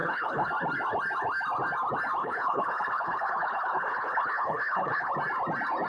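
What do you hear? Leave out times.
Banks of horn loudspeakers stacked on a sound-system truck blaring at very high volume.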